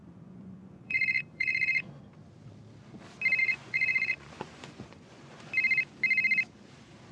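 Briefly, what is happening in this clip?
Mobile phone ringing with a trilling double-ring tone.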